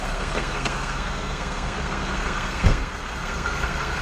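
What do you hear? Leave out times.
Tow truck engine idling steadily.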